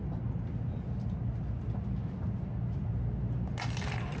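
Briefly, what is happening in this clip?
Steady low hum inside a Tokaido Shinkansen passenger car, broken by two brief sharp crackles.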